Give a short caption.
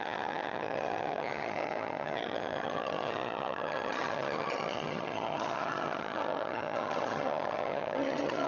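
Badminton rackets striking shuttlecocks in rallies, sharp clicks again and again, over the steady chatter of players in a large echoing sports hall.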